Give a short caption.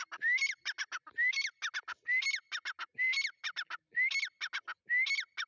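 Grey francolin (teetar) calling loudly.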